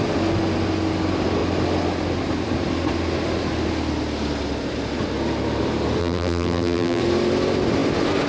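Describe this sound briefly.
BMW R 1150 RS boxer-twin engine running under way, its note rising and falling a little with the throttle, under steady wind rush on the microphone.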